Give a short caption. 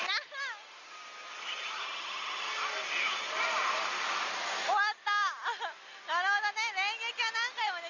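Pachislot slot-machine effect sounds over the din of a pachinko parlour.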